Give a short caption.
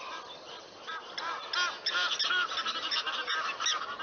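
Egyptian geese honking.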